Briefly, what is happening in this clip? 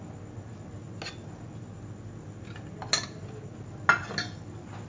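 Steel spoon clinking against stainless steel bowl and tray while sauce is spooned out.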